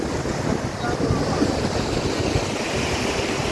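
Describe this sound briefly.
Snowmelt stream rushing over rocks, with wind buffeting the microphone.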